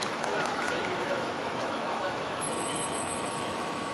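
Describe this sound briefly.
Live sound of a five-a-side football game on a hard outdoor court: players calling out, and the ball being kicked and bouncing in sharp thuds, over a steady background hum.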